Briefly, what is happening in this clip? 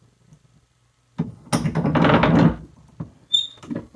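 Knife blade clamped in a bench vise being bent by hand pressure.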